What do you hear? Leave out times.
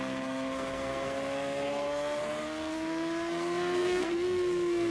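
Sportbike engine running at high revs under way.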